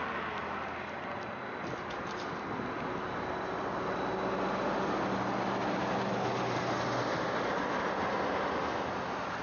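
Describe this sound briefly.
Trolleybuses passing in street traffic.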